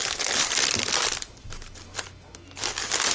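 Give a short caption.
A foil potato chip bag being torn open and crinkled.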